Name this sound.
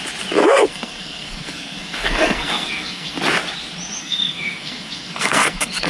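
dog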